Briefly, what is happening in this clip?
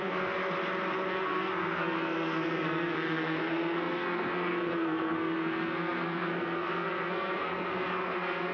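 Formula Ford 1600 single-seaters racing, their 1600 cc Ford four-cylinder engines held at high revs in a steady, slightly wavering note.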